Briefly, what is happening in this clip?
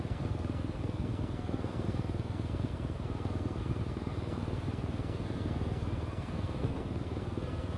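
Steady engine and road noise from a vehicle driving, even throughout with a faint steady whine above it.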